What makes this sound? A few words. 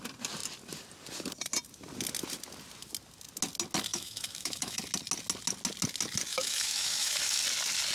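food frying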